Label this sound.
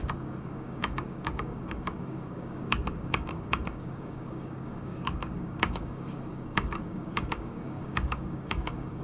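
computer keyboard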